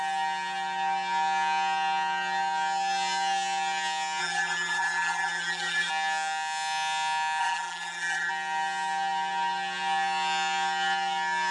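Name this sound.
civil defense siren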